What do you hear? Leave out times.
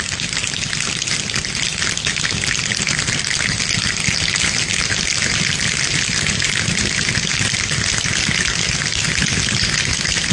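A choir imitating rain with their hands, many fingers snapping and hands clapping in a dense patter of small clicks. The patter starts faint and thickens and grows steadily louder, like a shower building into a downpour.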